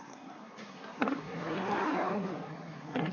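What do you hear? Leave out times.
A London Underground 1996 Stock train's sliding passenger doors opening.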